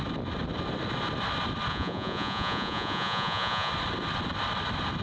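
Jet engines of a Boeing 747-8 freighter during its landing rollout: a loud, steady rumble with a thin steady whine over it.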